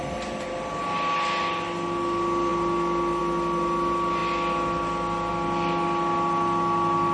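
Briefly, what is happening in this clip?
Hydraulic deep-drawing press for stainless steel sinks running: a steady, loud whine from its hydraulic system.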